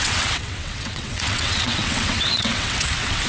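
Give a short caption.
Wind on the microphone, a low rumble under a steady hiss, with a small bird chirping briefly about half a dozen times. Light rustling and small clicks come from a canvas roll and its cord being handled.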